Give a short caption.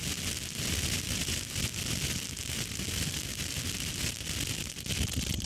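Firework fountain burning, a steady hiss of its spark jet.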